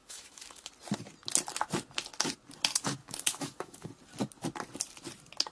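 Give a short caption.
Hands squishing, pressing and folding a mix of fluffy white slime and glossy orange slime.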